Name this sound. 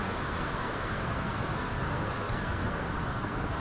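river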